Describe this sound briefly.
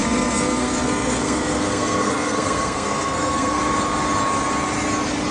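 Centerless grinder running, its abrasive grinding wheel working a steel bar with a steady gritty hiss over a steady hum from the 50 hp wheel motor and drives.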